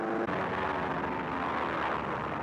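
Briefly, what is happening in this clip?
A biplane's engine droning steadily on an early sound-film track.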